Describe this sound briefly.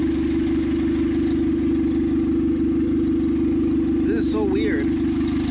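Turbocharged Honda D16 four-cylinder engine idling steadily with the radiator open while the cooling system is burped of air.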